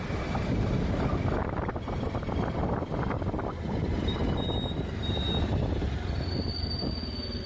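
Motorized two-wheeler riding along a road: steady engine and tyre rumble mixed with wind buffeting the microphone. A thin high tone comes and goes twice in the second half.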